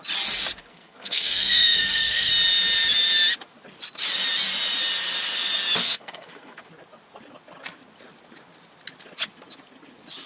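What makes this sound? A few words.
cordless drill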